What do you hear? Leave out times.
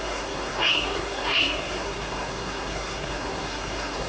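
Owl calls.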